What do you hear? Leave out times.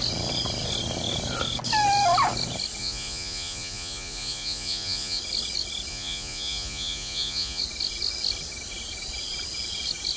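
Insects chirping in repeated bursts of rapid pulses, over a steady thin high trill.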